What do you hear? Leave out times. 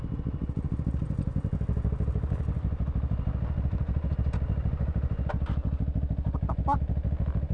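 Honda CBR125R's single-cylinder engine heard from on board.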